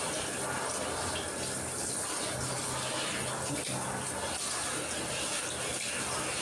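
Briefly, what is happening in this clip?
Handheld shower head spraying water onto a Shetland sheepdog's wet coat: a steady hiss of running water, with a few short sharp sounds now and then.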